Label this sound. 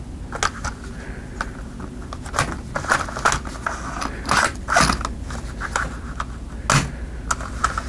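toy launcher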